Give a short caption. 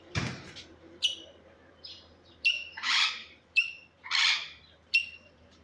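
Caged parrot calling.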